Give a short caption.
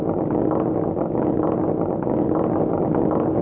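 Marbles rolling along a marble-run track: a steady rolling rumble.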